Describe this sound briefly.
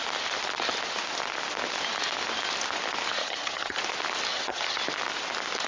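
Steady rain, with a dense patter of individual drops ticking on an umbrella canopy.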